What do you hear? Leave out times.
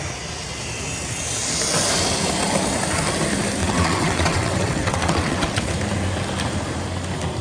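OO gauge model trains running on the layout: a steady low hum and rumble of the locomotive motors and wheels on the track, swelling and easing as trains pass.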